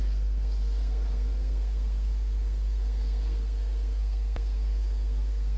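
Steady low electrical hum with faint higher tones above it, unchanging throughout, and a single faint click about four and a half seconds in.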